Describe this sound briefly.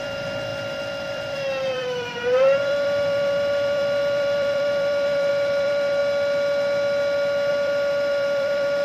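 Revolt electric motorcycle's motor whining steadily near full throttle, its rear wheel spinning unloaded on the centre stand at about 100–110 km/h on the speedometer.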